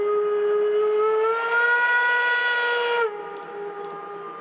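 Steam locomotive 64 518's steam whistle blowing one long blast. About one and a half seconds in it rises slightly in pitch and gets louder. It then drops to a quieter, lower tone for the last second and a half.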